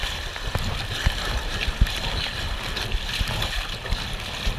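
River rapids rushing and splashing against a kayak's bow as it is paddled through them, with a few dull knocks.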